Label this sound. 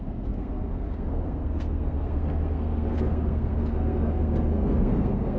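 traffic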